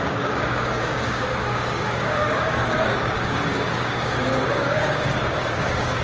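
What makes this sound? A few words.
model train horn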